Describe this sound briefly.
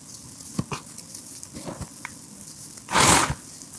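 Hands squeezing and crumbling dry lumps of re-formed gym chalk: crisp, crunchy crumbling in irregular bursts, with short quieter pauses between handfuls.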